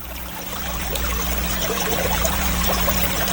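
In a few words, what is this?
water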